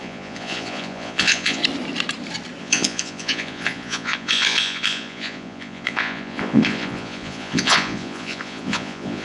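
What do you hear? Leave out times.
Irregular sharp clicks and taps from the parts of a Mopar J1772 EV charging handle being handled and fitted together during reassembly.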